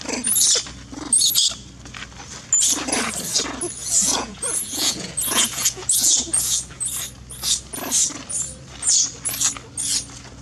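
Baby long-tailed macaque screaming in distress: a rapid run of shrill, high-pitched cries, about two to three a second, that stop near the end.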